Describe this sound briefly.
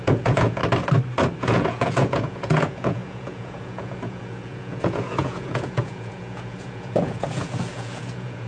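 A plastic bag rustling as it is lifted out of a fridge's freezer compartment.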